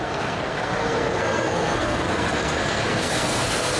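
A heavy articulated lorry passing close by, its engine and tyres a steady loud noise. A sharp hiss of air from the lorry's air brakes comes near the end.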